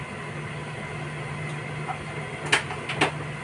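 Steady low electrical hum from a kitchen appliance, with a couple of short sharp clicks about two and a half seconds in.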